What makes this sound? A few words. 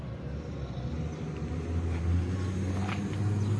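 vehicle engine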